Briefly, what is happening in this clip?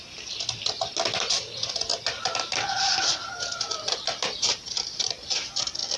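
Scissors cutting through thin corrugated cardboard, a rapid, irregular run of crunching snips and clicks as a ring is cut out.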